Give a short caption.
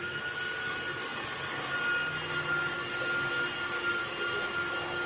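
Handheld electric power tool starting up.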